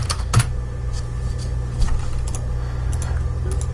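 Computer keyboard typing: a quick run of keystrokes in the first second, then scattered single key clicks, over a steady low hum.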